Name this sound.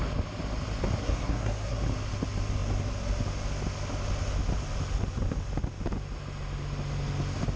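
motorcycle engine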